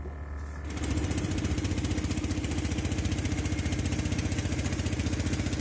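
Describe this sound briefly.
A steady low hum.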